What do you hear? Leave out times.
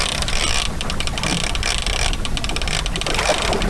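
Fishing reel's drag clicking rapidly as a big striped bass pulls line off the spool, over a steady low rumble.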